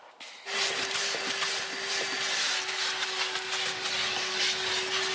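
A vacuum cleaner switches on about half a second in and runs steadily, a loud rushing noise with a steady hum through it, as it cleans the truck cab's floor carpet.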